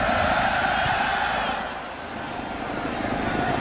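Stadium crowd cheering through a kickoff, the noise easing a little midway and swelling again.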